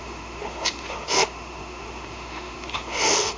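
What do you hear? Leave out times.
Instant ramen noodles being slurped from a bowl and chewed.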